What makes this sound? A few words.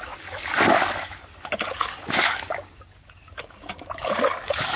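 bucket splashing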